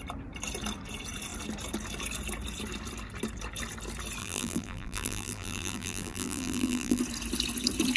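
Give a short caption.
Pink antifreeze coolant pouring from a plastic jug into a car's coolant expansion tank.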